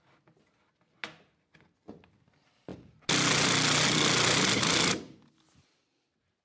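A few light knocks as the pipe is handled, then a cordless drill runs at full speed for about two seconds and winds down, fixing a bracket for the PVC pipe to the wall.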